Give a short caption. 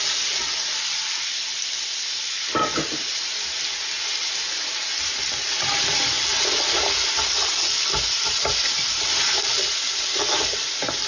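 Sliced white onions sizzling in hot oil in an aluminium pot, stirred with a wooden spoon that knocks and scrapes against the pot.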